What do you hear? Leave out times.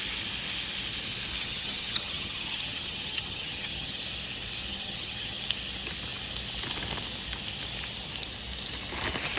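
Egg and ground-beef patty sizzling steadily on the hot plate of a mini waffle maker, with scattered small pops.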